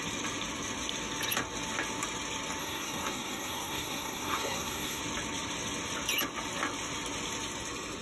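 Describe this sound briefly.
ROEST sample roaster's hot-air fan blowing steadily with a faint steady whine, and a scattering of sharp pops, two close pairs the loudest, from the coffee beans cracking during the development phase after first crack.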